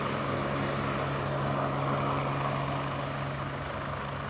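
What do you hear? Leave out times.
Agusta A109E Power twin-turbine helicopter running on the ground with its main rotor turning: a steady low hum under a high turbine whine.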